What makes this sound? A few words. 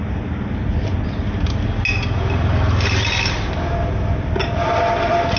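power drill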